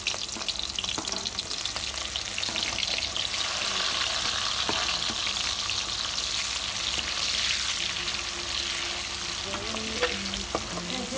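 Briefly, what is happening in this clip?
Chopped onion and chillies frying in hot oil in a kadai: a loud, dense crackling sizzle with the scrape of a slotted spatula stirring.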